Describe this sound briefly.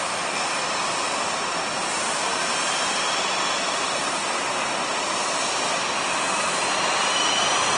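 The small gas-turbine engines of two large-scale RC Bell JetRanger helicopters spooling up on the ground.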